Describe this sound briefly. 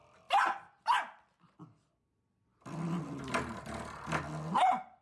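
Golden Retriever puppy growling in long wavering stretches, broken up by short, sharp, high barks, as it plays at attacking a spring door stop.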